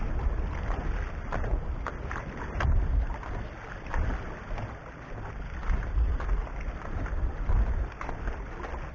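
Wind buffeting the microphone in low, gusty rumbles, with irregular sharp clicks and knocks of footsteps on the breakwater's boulders.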